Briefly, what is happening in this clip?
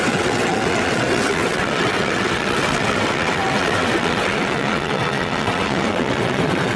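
A train passing.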